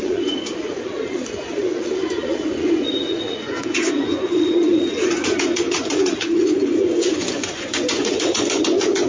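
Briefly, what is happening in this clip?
Domestic pigeons cooing continuously, several birds overlapping in a steady low warbling chorus.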